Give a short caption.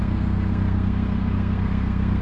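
An engine idling steadily.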